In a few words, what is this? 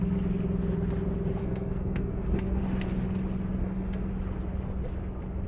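engine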